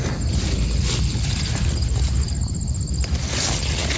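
Tomato plant foliage rustling as a hand reaches in among the leaves and stems to pick tomatoes, with a few faint crackles over a low steady rumble.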